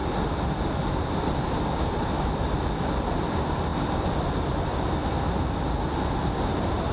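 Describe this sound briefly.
Velomobile rolling fast on asphalt: a steady rumble of tyres and wind carried through the shell.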